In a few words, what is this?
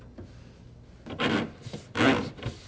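hose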